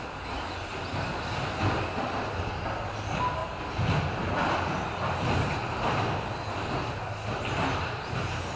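Several RC short-course trucks racing on an indoor off-road track, their motors and tyres making a steady mechanical noise that fills the hall. A short beep sounds about three seconds in.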